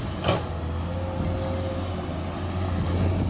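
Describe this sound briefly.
Komatsu PC210 excavator's diesel engine running steadily under load as the machine digs.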